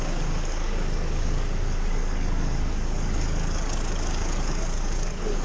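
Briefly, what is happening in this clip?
Helicopter running steadily, heard from inside its cabin: a constant loud rotor throb with a high turbine whine over it.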